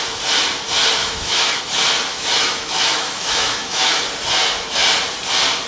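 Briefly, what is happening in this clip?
Puffing Billy's NA-class 2-6-2T steam tank locomotive 6A chuffing at walking pace.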